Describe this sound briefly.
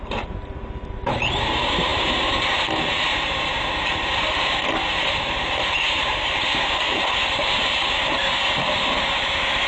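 A few handling knocks.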